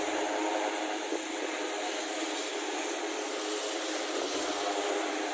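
Large twin-turbine military helicopter running on the ground with its main rotor turning: a steady turbine and rotor noise.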